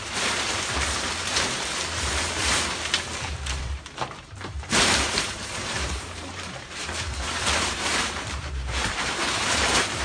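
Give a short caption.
Nylon fabric of a pop-up tent rustling and crinkling in irregular swells as it is handled.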